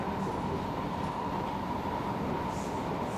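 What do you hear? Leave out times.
Singapore MRT electric train running at speed, heard from inside the carriage: a steady rumble of wheels on track under a motor whine that slowly shifts in pitch.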